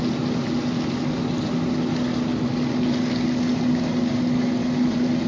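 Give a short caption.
A steady motor hum holding one constant low tone, under the rush and splash of water from a garden hose rinsing out a washing machine part.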